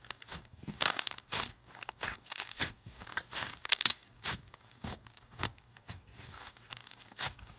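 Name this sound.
slime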